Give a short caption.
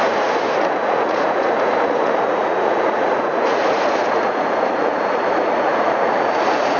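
RC model plane's motor and propeller in flight, heard from the camera on board.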